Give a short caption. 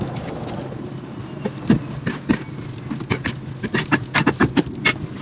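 Metal spatula knocking and scraping against a metal wok while stirring pancit noodles.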